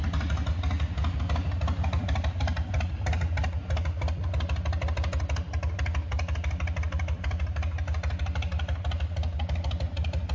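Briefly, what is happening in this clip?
2006 Harley-Davidson Night Train's air-cooled Twin Cam 88B V-twin idling steadily with a loping, pulsing exhaust beat through its stock staggered dual pipes.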